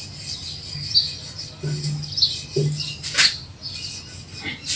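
Marker pen writing on a whiteboard, with short, faint, irregular squeaks and scratches as the letters are drawn.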